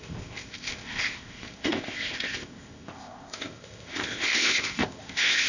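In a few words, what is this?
rubbing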